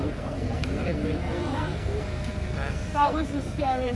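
Several people talking at once over a low, steady rumble, with one louder voice a little after three seconds.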